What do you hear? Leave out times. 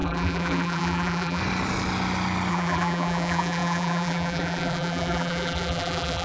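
Modified farm tractor in a tractor pull, pulling the weight-transfer sled at full throttle, its engine running loud and steady.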